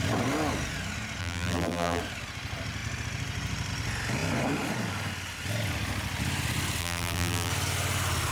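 Big twin-cylinder adventure motorcycle engine pulling through deep mud, its revs rising and falling in short bursts of throttle.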